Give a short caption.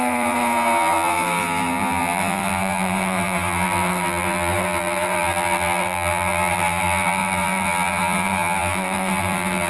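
Suzuki GSX-R 600 inline-four engine heard from on board at speed, over rushing wind.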